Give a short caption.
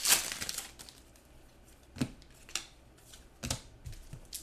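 Football trading card packs being torn open and their wrappers crinkled, with cards handled.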